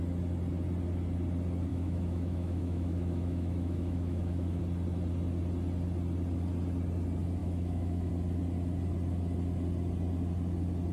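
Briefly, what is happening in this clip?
Steady drone of a small propeller aircraft's engine and propeller in flight, heard from inside the passenger cabin: a deep, even hum with several steady tones above it.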